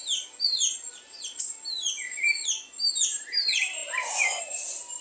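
Sabiá-gongá (greyish saltator) singing: a rapid series of clear whistled notes, each sliding downward, about two a second, with a lower warbling phrase about three and a half seconds in.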